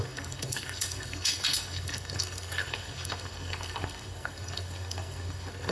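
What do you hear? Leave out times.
An egg deep-frying in hot oil in a small pan: continuous sizzling with scattered crackles and pops.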